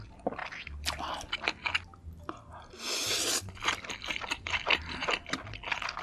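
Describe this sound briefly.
Close-miked slurping of instant noodles, several long sucking slurps, with wet chewing and small clicks of mouth and chopsticks between them.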